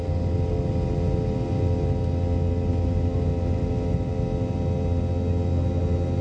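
Boeing 717's rear-mounted Rolls-Royce BR715 turbofans at takeoff thrust, heard from inside the cabin as the jet lifts off. It is a steady, loud engine noise with a strong low hum and several steady tones.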